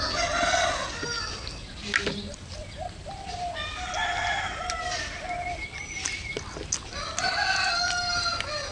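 A rooster crowing three times, each a long drawn-out call, with a single sharp click about one and a half seconds in.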